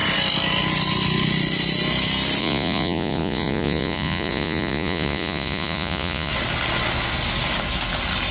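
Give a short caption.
Hino Profia F17E truck's V8 diesel engine pulling under load as the truck moves off across mud.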